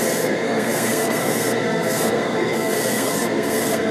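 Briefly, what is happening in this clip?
Airbrush spraying Alclad flat clear coat, a steady hiss of air and paint that breaks off and starts again several times in short spells.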